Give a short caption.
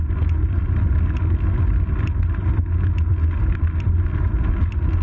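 Steady, loud low rumble of wind and road vibration picked up by a seat-post-mounted GoPro Hero 2 on a bicycle rolling along an asphalt road, with small rattling ticks scattered throughout.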